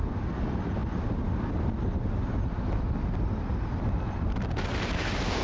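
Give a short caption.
Car driving along a road: steady low rumble of engine and tyres with wind noise on the microphone.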